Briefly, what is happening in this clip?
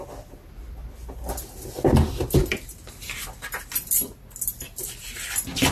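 Paper and card being handled and folded, with rustles coming and going and a couple of soft thumps, and the light clink of metal bangles on the wrist.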